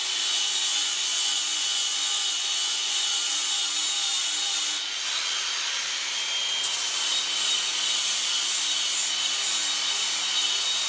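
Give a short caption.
Angle grinder with a carving disc grinding into oak: a steady motor whine over a continuous rasping of wood being cut away.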